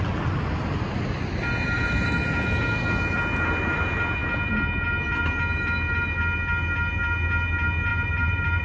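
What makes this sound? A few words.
crossing bell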